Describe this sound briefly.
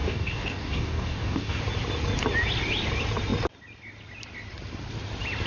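Light crackling and popping from a cast-iron skillet of onions, ramps and morels frying in butter over wood coals, with small birds chirping in short calls in the background.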